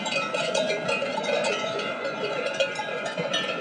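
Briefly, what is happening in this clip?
Many livestock bells clanking and tinkling together, a dense, unbroken jangle.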